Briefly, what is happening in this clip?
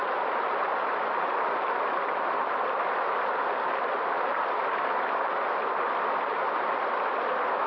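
Small rocky stream splashing and rushing over a low cascade of stones, a steady, even sound.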